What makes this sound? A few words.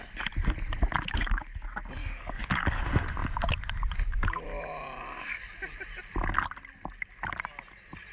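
water splashing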